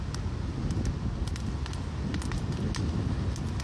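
Bonfire of upright sticks burning, crackling with irregular sharp pops, over a steady low rumble of wind on the microphone.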